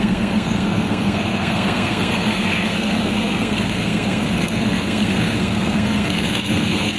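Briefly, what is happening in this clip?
JCB backhoe loader's diesel engine running steadily with a constant low hum while it works its digging arm.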